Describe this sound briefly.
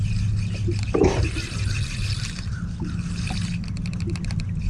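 Spinning reel being wound slowly, with faint ticking from the reel and light water sounds against the boat, over a low steady hum.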